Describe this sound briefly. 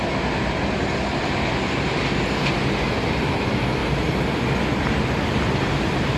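Steady road-traffic rumble on a city street, swelling now and then as vehicles pass.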